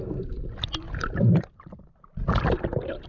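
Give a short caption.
Water sloshing and gurgling around a diver's camera, muffled.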